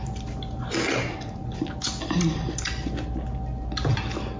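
Cooked lobster tail shell being pulled apart by hand: a few scattered soft clicks and cracks.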